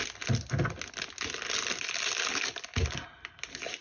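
Clear plastic bag crinkling as it is handled, with a soft thump about three seconds in. The crinkling then trails off near the end.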